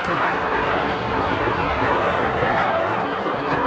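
Boeing 737-800's CFM56-7B jet engines at takeoff thrust, a steady, even jet noise heard from behind the aircraft as it accelerates down the runway.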